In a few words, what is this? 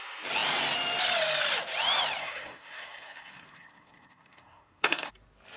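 electric drill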